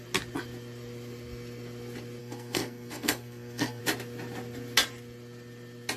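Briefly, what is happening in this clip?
A steady electrical hum with scattered sharp clicks and knocks from handling a portable butane camping stove and its plastic carry case as it is opened, set out and fitted with a gas canister.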